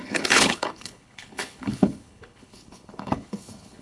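A cardboard trading-card box and its packaging being handled: a brief rustling scrape about half a second in, then a few small taps and knocks.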